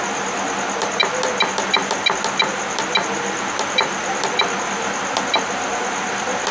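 Keys of a FlySky FS-i6X radio transmitter being pressed to scroll its menus: a quick, irregular series of about twenty short clicks, each with a brief high beep, many coming in quick pairs. A faint steady high whine runs underneath.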